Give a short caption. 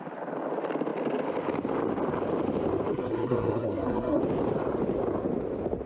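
Gauge 1 model train running on garden track close by: a steady rumble and rattle of wheels on rail.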